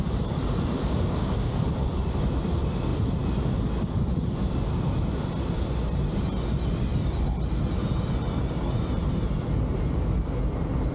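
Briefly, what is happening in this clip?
Steady rush of wind on the microphone over the road and engine noise of a moving vehicle, with a faint wavering high whine.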